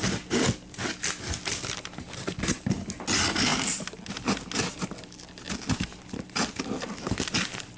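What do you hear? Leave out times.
Cardboard shipping box being opened by hand: packing tape tearing and cardboard crinkling and scraping in irregular bursts.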